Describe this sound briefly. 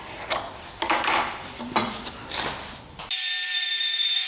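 Scattered light knocks and scrapes as a steel sword tang is handled against a wooden handle blank.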